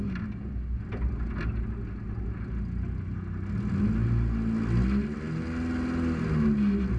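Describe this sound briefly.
Race car engine running at low revs, picked up by a camera mounted on the car.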